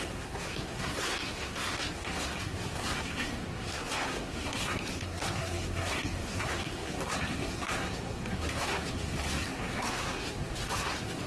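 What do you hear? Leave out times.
Paper banknotes being counted by hand.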